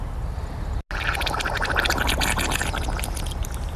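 A pig farting while sitting in a muddy water hole, the gas bubbling up through the water in a rapid wet sputter. It starts about a second in and lasts around two seconds.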